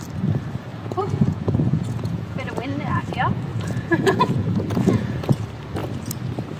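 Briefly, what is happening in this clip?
Footsteps of 6-inch high heel mules on concrete: the heels click with each step.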